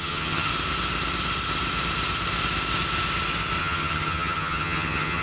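Airman PDS750S portable diesel screw air compressor running steadily, with a steady high whine above the engine. A single short click sounds near the end.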